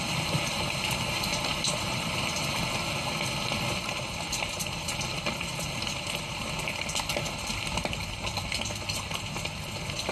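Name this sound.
crackling noise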